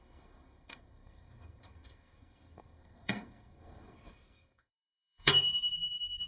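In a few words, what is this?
toaster oven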